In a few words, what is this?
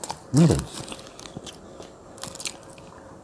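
chewing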